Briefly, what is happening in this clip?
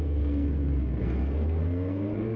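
Sport motorcycle engine accelerating hard: it pulls up from a low steady note with the pitch climbing, breaks at two quick upshifts.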